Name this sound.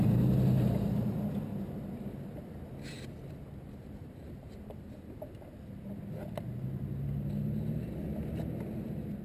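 car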